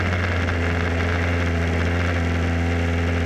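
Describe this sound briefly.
HPI Baja 5B SS's two-stroke petrol engine, heard close from on board, idling steadily.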